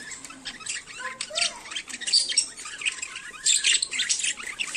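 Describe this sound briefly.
A flock of budgerigars chattering: a dense, overlapping stream of short chirps and squawks.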